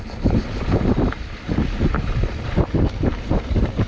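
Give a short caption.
Mountain bike riding down a dirt trail, heard from a camera mounted on the bike: wind buffeting the microphone, tyres rolling over dirt and dry leaves, and the bike rattling over bumps in many quick knocks.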